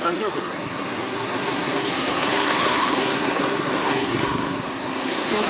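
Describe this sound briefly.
Road traffic passing.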